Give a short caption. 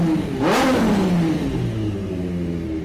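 Triumph Street Triple RS inline three-cylinder engine running through a loud aftermarket cutback exhaust. It holds a high idle.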